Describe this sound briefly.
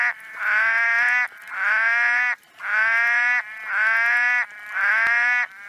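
A frog calling.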